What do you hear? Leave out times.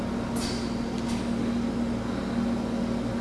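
Steady mechanical hum.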